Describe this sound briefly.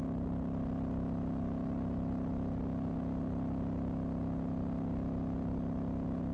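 Triumph Scrambler motorcycle running at a steady highway cruise, a loud, even engine drone whose pitch holds constant throughout.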